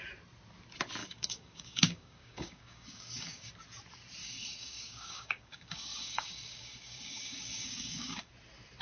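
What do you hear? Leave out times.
A small paper-wrapped toy car pushed by hand across a wooden desktop and taped plastic: faint rolling and rubbing that comes and goes, with scattered small clicks.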